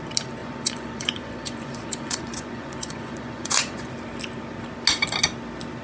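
Kitchen scissors snipping through cooked crab shell: a sharp crack just before three and a half seconds in and a quick cluster of snaps about four and a half seconds in, the loudest sounds. Between them come small scattered clicks of shell being handled and chewed.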